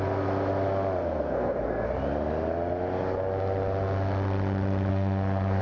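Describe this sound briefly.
Paramotor engine and propeller running close to the microphone, the pitch sagging and climbing back several times as the throttle is eased off and opened up again in flight.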